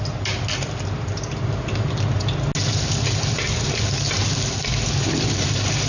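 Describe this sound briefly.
Ground garlic sizzling in hot oil in an aluminium karahi, stirred with a perforated metal skimmer spoon that taps and scrapes on the pan.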